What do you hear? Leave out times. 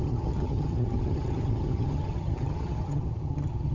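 Wind buffeting the camera microphone: a steady, fluttering low rumble.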